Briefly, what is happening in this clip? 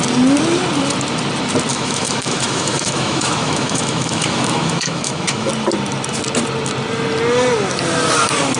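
Small metal clicks and taps from handling a screwdriver, a screw and a homemade drill-press drum sander while its sandpaper sleeve is swapped.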